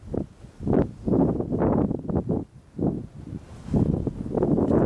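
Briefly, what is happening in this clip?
Wind buffeting the microphone in uneven gusts, with rustling.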